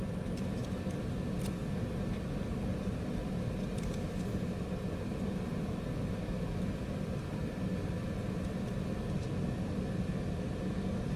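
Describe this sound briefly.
Steady low rumble of a shop heater running, with a few faint light metallic clicks from hand tools working on the valve train.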